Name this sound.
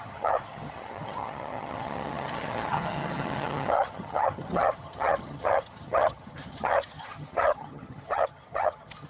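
dog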